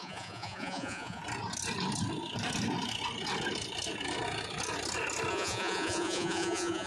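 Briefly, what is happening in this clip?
Mahindra 475 DI tractor's four-cylinder diesel engine running as it pulls a trolley over rough dirt ground, with frequent short clanks and rattles throughout.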